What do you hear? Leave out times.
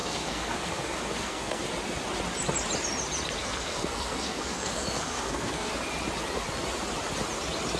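The Bessbrook River flowing steadily, a constant rushing of water. A small bird sings short falling trills several times above it.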